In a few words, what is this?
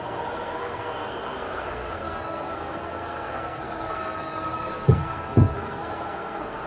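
power drill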